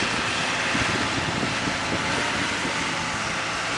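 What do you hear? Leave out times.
Diesel engine of a semi truck loaded with sugar beets working as it pulls slowly through a soft, muddy field: a steady rushing drone with no change in pitch.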